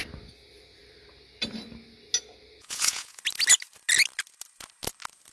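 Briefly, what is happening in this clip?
Small metal clicks and clinks as a lawn tractor's steering sector gear plate and its bolt are handled and fitted onto the frame by hand.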